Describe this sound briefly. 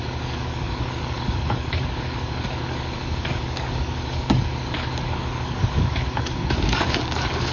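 Autocar McNeilus rear-loader garbage truck's engine running at a steady speed, with repeated thuds and clatters as bags and bulk items are thrown into the rear hopper.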